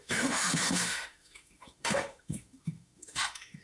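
A spoon stirring chopped leeks and carrots in hot liquid in a pot: wet swishing and squishing for about a second, then a few light knocks of the spoon against the pot.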